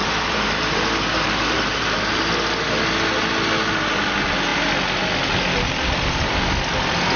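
A laden light truck's engine running steadily as the truck drives along a dirt track.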